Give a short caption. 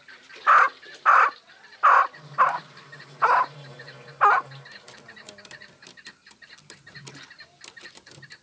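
Chukar partridge calling.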